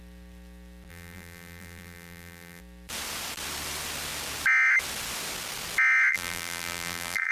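Emergency Alert System end-of-message tones over an FM broadcast: three short bursts of warbling SAME data, about a second apart, marking the close of the required monthly test. Before them a steady hum runs for about three seconds, and a static hiss comes up just before the bursts.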